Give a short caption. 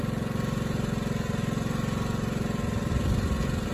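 A small engine running steadily at an even idle.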